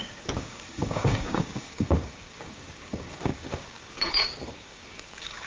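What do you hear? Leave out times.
Spatulas stirring and knocking in frying pans.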